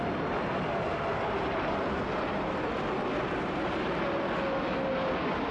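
Jet engines of a Boeing 747 freighter on final approach with gear and flaps down, passing close by as a loud, steady jet noise. Faint tones in the noise slide slowly downward.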